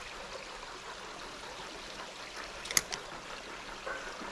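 A small, shallow creek running and trickling, a steady wash of water, with one sharp click about two and a half seconds in.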